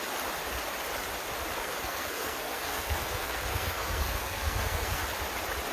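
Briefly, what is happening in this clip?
Small creek running steadily, an even rush of flowing water.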